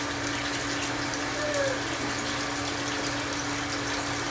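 A pot of stewed beans bubbling steadily at a boil on a gas burner, with a steady hum underneath.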